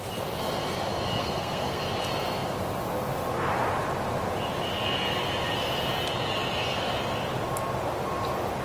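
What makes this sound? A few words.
outdoor ambience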